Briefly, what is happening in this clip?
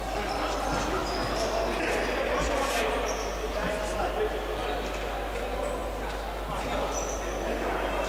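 Distant, echoing chatter of players' voices in a large indoor sports hall.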